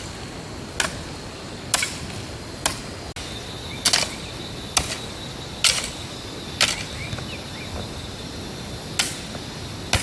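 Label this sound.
hand tool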